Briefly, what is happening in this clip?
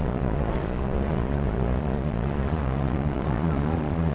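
A river sightseeing boat's engine running steadily, heard on board, with water rushing past the hull and wind on the microphone.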